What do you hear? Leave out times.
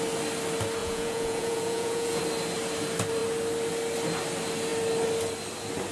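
Samsung Easy 1600 W canister vacuum cleaner switched on.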